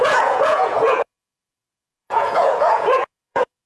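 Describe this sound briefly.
Many dogs barking and yelping at once, their calls overlapping in a din.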